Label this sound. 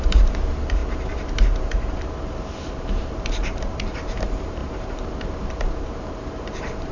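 stylus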